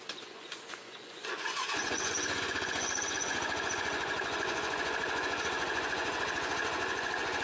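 A UTV's engine is started about one and a half seconds in and then idles steadily with a fast, even pulse.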